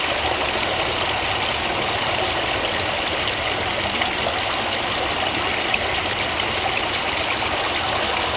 Pyramide du Louvre Paris
Pyramide du Louvre
pointe du bassin
Paris, France, 18 May 2010, 15:01